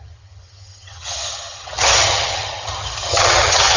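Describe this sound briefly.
Karate kata: the cotton gi snaps sharply with each strike, along with forceful breaths, in two bursts of four or five moves with a pause between. Each snap dies away in a long echo.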